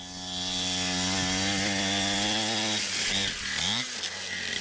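Engine of a cheap Temu pit bike running hard at high revs as it is ridden along a dirt track, with a steady buzzing note. About three seconds in it drops briefly, then revs up again in a rising whine.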